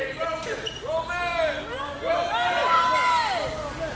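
Several people shouting and calling out in high, raised voices, the calls overlapping, each rising and falling in pitch, busiest in the second half.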